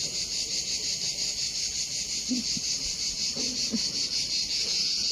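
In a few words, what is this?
insects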